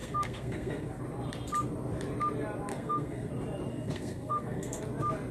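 Bengal Royal 4 feature phone's keypad beeps: six short single-pitch tones, one for each key press, spaced unevenly as the menu is navigated, with faint button clicks.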